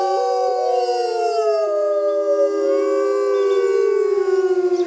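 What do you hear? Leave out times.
Arctic wolves howling in chorus, several long overlapping howls sliding down in pitch.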